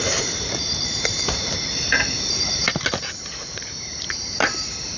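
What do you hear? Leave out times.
Night chorus of crickets and other insects, a steady high pulsing trill, with scattered sharp clinks and knocks of camp cookware being handled, including a lid going onto a pot.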